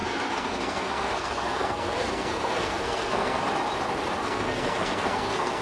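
Big Thunder Mountain Railroad mine-train roller coaster running along its track: a steady clatter of wheels on rail, heard from on board.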